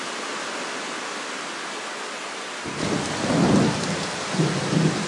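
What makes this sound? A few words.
thunderstorm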